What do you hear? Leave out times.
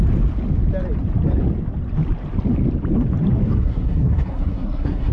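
Wind buffeting the microphone and choppy water slapping against an aluminium jon boat's hull as it moves slowly across a reservoir.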